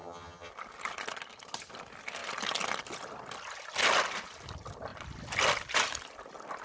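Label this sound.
water sloshing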